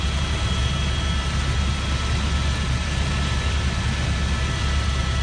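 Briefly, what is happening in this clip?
Helicopter rotor and turbine heard from inside the cabin: a loud, steady low drone with a faint steady whine above it.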